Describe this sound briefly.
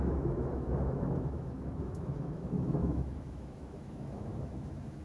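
Thunder rolling over steady heavy rain.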